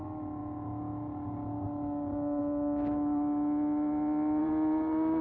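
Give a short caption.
Kawasaki ZX-25R's inline-four through a Leo Vince GP Corsa Evo short full-system exhaust, heard from the rider's seat, pulling hard through the gears with several quick upshifts, each a brief break before the pitch climbs again.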